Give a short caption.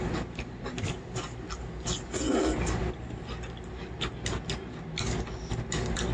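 Close-miked eating of cold naengmyeon noodles: irregular soft mouth clicks, smacks and chewing as noodles and vegetables are bitten and slurped in.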